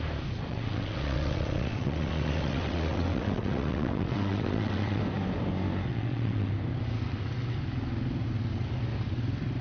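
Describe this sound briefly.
ATV (quad bike) engine running under way, its pitch shifting up and down with the throttle.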